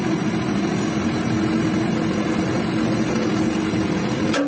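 Hydraulic press running steadily as its ram bears down on a steel driver to push a suspension arm bush out of the arm. A single sharp crack comes near the end.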